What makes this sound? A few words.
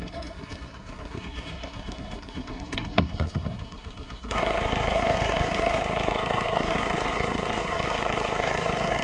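boat engine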